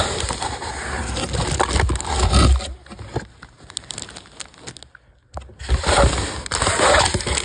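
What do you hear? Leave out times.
Crinkling and rustling of a paper towel wrapping and a plastic specimen bag being handled right against the phone, with fingers rubbing over the microphone. It comes in stretches with a couple of short pauses.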